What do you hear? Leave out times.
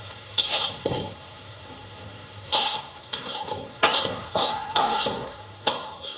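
Metal spoon scooping, scraping and knocking against a wok.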